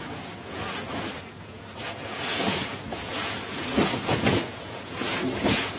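Silk saree fabric rustling and swishing as it is unfolded and shaken out flat, with a few sharper flaps about three and a half to five and a half seconds in.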